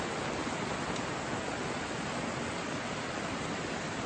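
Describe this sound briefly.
Heavy rain pouring steadily onto corrugated metal roofs and foliage.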